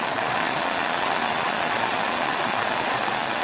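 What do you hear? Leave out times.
Boeing 502 gas turbine on a jet go-kart running steadily through its new exhaust nozzle: a continuous rush of jet exhaust with a high whine held at one pitch, no throttle changes.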